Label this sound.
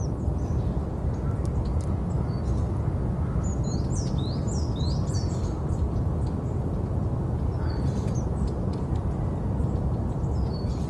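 birds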